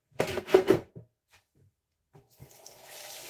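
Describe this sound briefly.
Water at a stainless-steel kitchen sink.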